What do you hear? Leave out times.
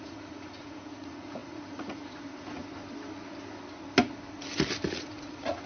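Plastic clicks and knocks from a food processor's bowl, lid and pusher being handled and fitted, over a steady low hum.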